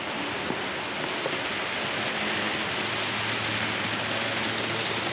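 Model trains running on a large layout: a steady rolling hiss with a faint low hum under it, and a single click about half a second in.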